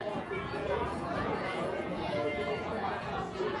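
Several people's voices chattering and overlapping, with no one clear speaker, cut off briefly just before the end.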